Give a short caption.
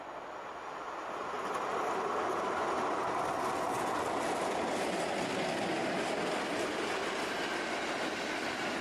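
Express train hauled by a DB class 116 electric locomotive passing close by.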